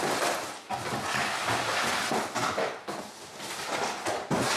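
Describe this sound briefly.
Artificial Christmas tree's plastic branches rustling and scraping as the tree is folded and pushed into a cardboard box, with cardboard flaps handled and a few knocks.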